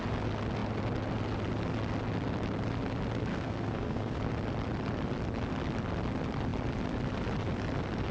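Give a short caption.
Quadcopter drone's propellers and motors humming steadily, with wind rushing over its microphone.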